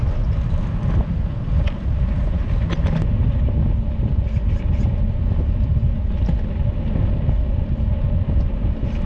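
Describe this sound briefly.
Wind rushing over a bicycle-mounted action camera's microphone while riding: a loud, steady low rumble with a faint even hum above it and a few light clicks.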